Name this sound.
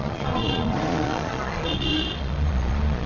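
car horn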